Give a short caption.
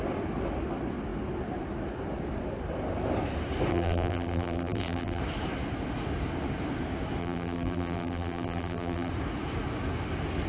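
Running noise heard inside a Yokohama Municipal Subway 3000R-series car with Mitsubishi IGBT-VVVF drive, travelling at speed: a steady rolling rumble of wheels on rail.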